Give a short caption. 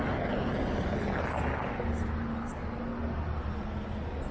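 Street traffic.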